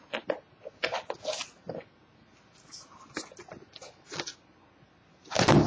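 Light crinkles and taps from the plastic shrink-wrap of a sealed trading-card box turned in the hands. Near the end comes a louder rustle and knock as the box is set down.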